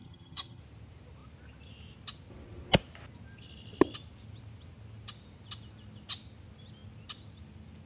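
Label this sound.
air rifle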